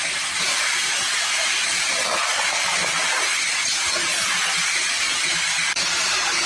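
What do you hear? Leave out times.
Steady hiss of a small forest stream running over rocks, with a few light clicks and knocks of someone moving about on the stones and leaf litter.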